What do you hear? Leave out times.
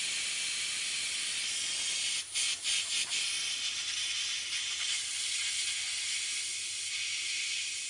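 Loud compressed-air blast hissing from the segmented coolant-hose nozzles beside a CNC mill spindle, switched on through the machine's air blast relay.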